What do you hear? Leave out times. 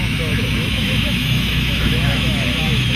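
Mikado Logo electric RC helicopter in flight: a steady whine from the motor and rotor blades whose pitch rises and falls as it manoeuvres. Voices murmur in the background.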